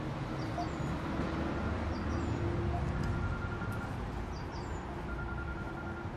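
Steady traffic rumble with a low hum, and small birds giving short, high chirps every second or two.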